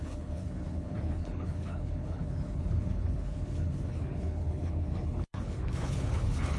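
Bus engine running, a steady low rumble heard inside the bus cabin. The sound cuts out for an instant about five seconds in.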